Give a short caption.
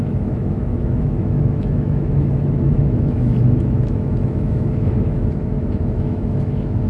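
Steady low rumble with a constant mechanical hum, as from a running engine or machine, with a few faint clicks scattered through it.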